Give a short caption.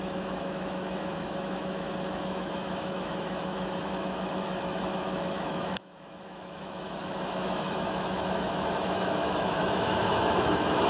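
Goods train hauled by twin WAG5 electric locomotives approaching and drawing alongside: a steady hum over a rumbling rail noise.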